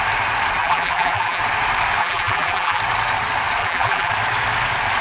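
Sweet soy, oyster sauce and Sprite sauce boiling hard in a frying pan around a whole chicken, a steady bubbling sizzle as it reduces down.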